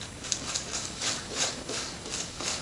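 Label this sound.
shaving brush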